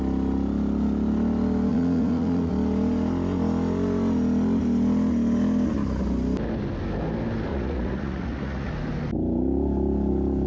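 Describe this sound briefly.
Can-Am ATV engine running under load, its revs rising and falling as it works along a flooded, muddy trail.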